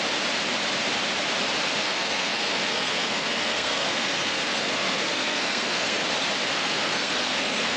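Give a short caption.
Plaza water fountain splashing.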